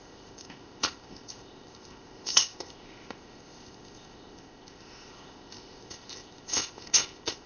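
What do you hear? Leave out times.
Close-up eating noises of a person chewing pizza.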